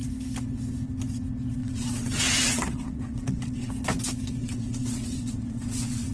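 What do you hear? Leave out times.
Cardboard packaging being handled.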